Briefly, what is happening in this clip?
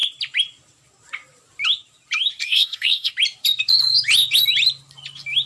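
Malaysian pied fantail calling in a busy, agitated chatter.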